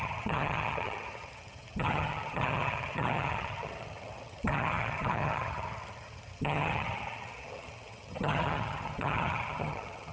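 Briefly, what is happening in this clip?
A basketball bouncing on a hardwood gym floor in slow dribbles. The bounces come in runs of three or four, with short pauses between runs, and each one rings on in the hall's echo.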